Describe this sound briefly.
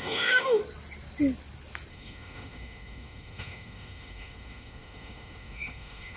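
Insects chirring in a steady, high-pitched, continuous trill.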